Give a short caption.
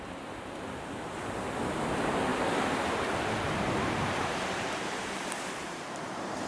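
Sea waves washing onto the beach.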